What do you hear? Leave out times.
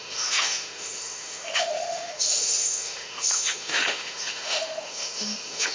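Scattered crackles and snaps of dry leaf litter as macaques move and feed on it, with a few brief high chirps between them.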